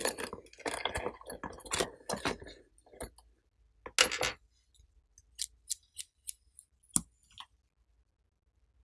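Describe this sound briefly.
Plastic bow-shaped makeup case being handled and opened.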